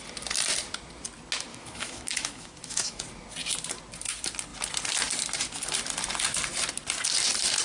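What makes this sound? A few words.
foil wrapper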